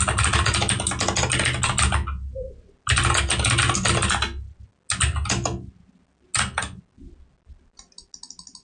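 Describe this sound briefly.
Typing on a computer keyboard.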